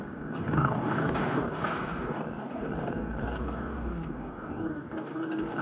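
Triumph TR7's engine pulling away at low speed, heard from inside the cabin, with tyre and road noise.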